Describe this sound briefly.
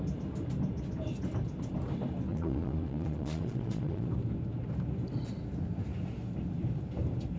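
Passenger train running along the track, heard from inside the carriage.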